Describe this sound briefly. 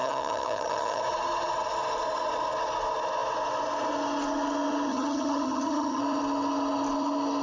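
1/16-scale Heng Long T-90 RC tank running, heard from a camera mounted on the tank itself: a steady mechanical whine and hum from its drive.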